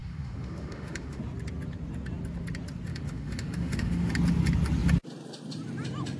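Hydraulic bottle jack being pumped under a tractor's transmission housing: repeated short metallic clicks over a steady low hum. The sound cuts off abruptly about four and a half seconds in, and scattered clicks follow.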